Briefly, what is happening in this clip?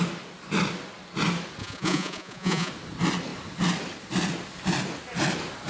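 Finnish Hr1 'Ukko-Pekka' Pacific steam locomotive no. 1009 pulling away, its exhaust chuffing loud and even.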